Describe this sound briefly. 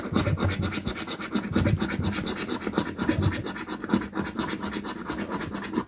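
A coin scratching the scratch-off coating from a paper scratchcard in rapid back-and-forth strokes.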